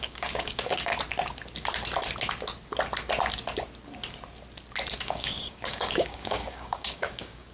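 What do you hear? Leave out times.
Small plastic slime pod holding slime powder and water, shaken by hand: faint, irregular clicking and rattling.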